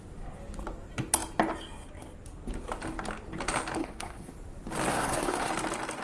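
Sewing machine stitching a seam in short runs with clicks of the mechanism, then a steadier run of about a second and a half near the end that stops abruptly.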